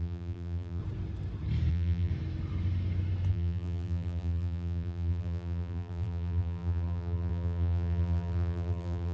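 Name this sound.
traffic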